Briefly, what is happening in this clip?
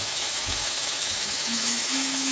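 Chicken pieces sizzling in hot oil in a frying pan, with a slotted spatula scraping and knocking against the pan as they are turned and lifted out.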